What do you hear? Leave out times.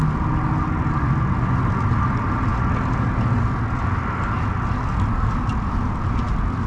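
Steady ride noise of an early-1970s Peugeot UJ-10 ten-speed bicycle: tyre rumble and wind on the microphone.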